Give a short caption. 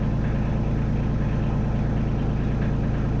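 Compact loader tractor's engine idling close by, a steady running hum.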